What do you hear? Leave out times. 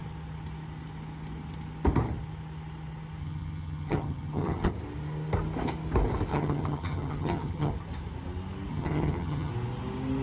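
Freightliner Econic garbage truck with a McNeilus rear-loader body, its engine held at raised revs with a steady whine while the hydraulic packer cycles, with knocks and bangs of trash being handled and crushed.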